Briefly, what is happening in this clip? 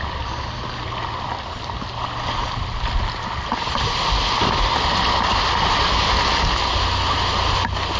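Outboard motor of a small open boat running at low speed in the shallows, with water sloshing and wind on the microphone.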